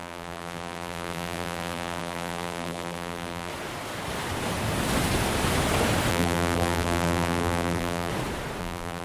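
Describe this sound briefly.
Ocean surf: waves breaking and washing ashore in a steady rush.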